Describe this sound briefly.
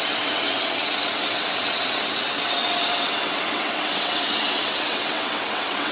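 Wedge wire (Johnson) screen welding machine running.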